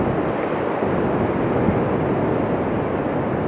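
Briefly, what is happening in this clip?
Ocean surf breaking on a sandy beach: a steady wash of waves with no distinct single crashes.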